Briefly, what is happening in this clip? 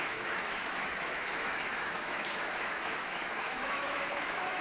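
Audience applauding, dense and steady.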